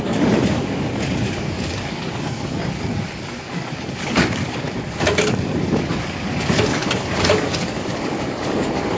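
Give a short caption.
A vehicle driving over a rough unpaved road, heard from on board: steady road and running noise.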